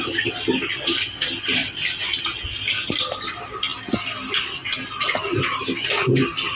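Pigs eating wet feed: a run of irregular wet slurping and chomping, with a louder short grunt about six seconds in.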